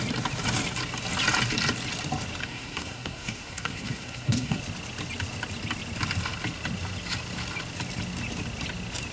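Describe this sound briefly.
One-day-old quail chicks scurrying about: faint scattered scratching, pecking and rustling of small feet.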